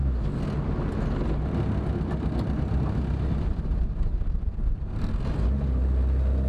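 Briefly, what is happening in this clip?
1992 Honda Accord's four-cylinder engine breathing through individual throttle bodies, heard from inside the car while driving.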